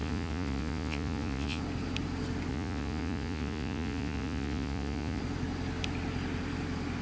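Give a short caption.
Dodge Charger SRT8's 6.4-litre HEMI V8 idling at a standstill, a steady low drone heard from inside the cabin, with a few faint clicks.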